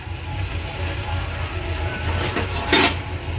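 Potato and capsicum sabji sizzling faintly in a non-stick kadhai, with one sharp metallic clink of the slotted steel spoon against the pan about two and a half seconds in.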